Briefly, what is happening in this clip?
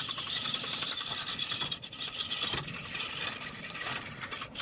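Hand-held turning tool cutting into a large wooden cylinder spinning on a lathe: a continuous rasping scrape as shavings come off.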